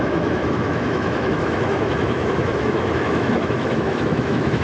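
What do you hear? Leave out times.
LNER Peppercorn A1 Pacific steam locomotive running past on the rails.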